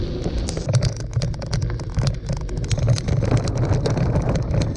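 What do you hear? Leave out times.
Wind rushing over a GoPro microphone mixed with gravel-bike tyres rolling on a dirt road.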